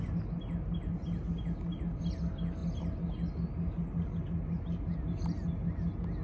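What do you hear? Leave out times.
Low, steady, pulsing rumble of a Geep diesel locomotive working slowly at a distance.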